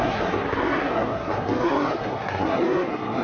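Car engine revving up and down in repeated surges, about once a second, as a sedan spins donuts, over a steady hiss of spinning tyres.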